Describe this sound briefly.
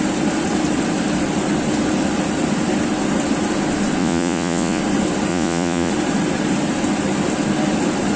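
Chicken wings and potatoes sizzling in a frying pan over a steady hum.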